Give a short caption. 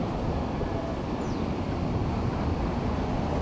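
Steady low rumble of road traffic.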